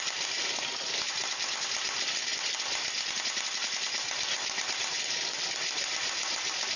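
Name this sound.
power hammer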